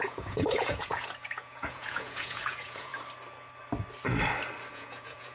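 Liquid sloshing and splashing as plastic shotgun stock and forearm parts are lifted, rubbed and shifted in a shallow tub of isopropyl alcohol, with scattered small clicks and one louder thump about four seconds in.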